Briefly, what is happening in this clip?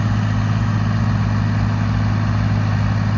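Tractor diesel engine running steadily under load with a deep, even hum.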